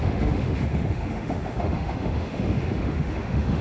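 A freight train's cars rolling steadily past, with a continuous clatter of wheels on the rails and no horn or bell.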